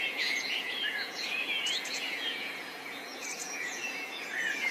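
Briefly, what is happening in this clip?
Background bird chorus: many small songbirds chirping and trilling over one another in quick, varied phrases.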